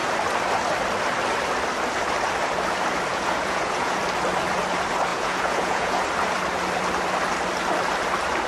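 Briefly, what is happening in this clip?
Steady, even rushing noise like a brook running.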